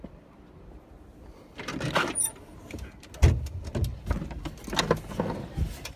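Doors being opened by hand. About two seconds in, a storm door's latch clicks and the door is pulled open with a brief high squeak. Knocks and clicks follow as an inner door's knob is turned and the door is pushed open.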